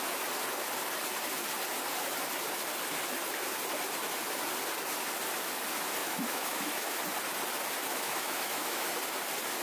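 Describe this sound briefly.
Stream water running steadily over rocks, a constant rushing wash whose level steps up or down a little a few times.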